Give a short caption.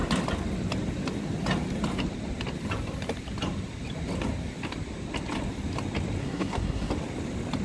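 Ridable-scale model railroad freight cars (hoppers and flatcars) rolling slowly over the track, their wheels running with a low rumble and clicking irregularly over rail joints and switch points.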